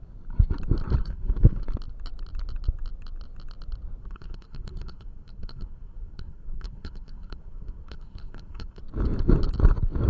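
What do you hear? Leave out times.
Riding noise from a moving scooter: a rapid, irregular clicking rattle over a steady low rumble.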